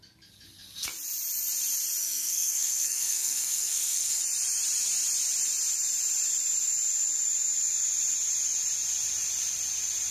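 Compressed air hissing steadily out of a PCP airgun's air cylinder as its valve is held pressed to drain the remaining air, starting suddenly about a second in.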